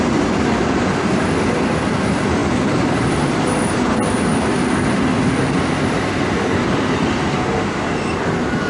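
PKP Intercity passenger coaches rolling past along the platform: a steady rumble of wheels on rail, with a thin high whine in the middle, easing slightly as the last coach goes by near the end.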